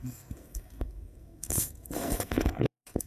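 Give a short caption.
Cutting and chopping while a rat carcass is prepared by hand: sharp clicks and cuts at irregular intervals.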